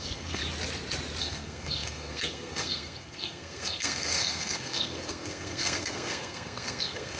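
Leafy tree branches rustling and shaking as a person moves and works among them, with a low thump at the start and scattered sharp snaps and clicks of twigs. Faint high chirps repeat throughout.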